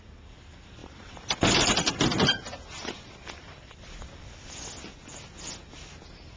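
A brief loud clattering rattle about one and a half seconds in, lasting about a second, followed by faint scattered clicks and handling noises.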